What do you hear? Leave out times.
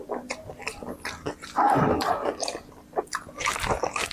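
Close-miked chewing of spicy instant noodles, with many wet mouth clicks and smacks and several loud huffing breaths, the eater panting from the chili heat.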